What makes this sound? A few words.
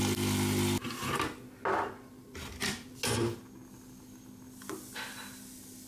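espresso machine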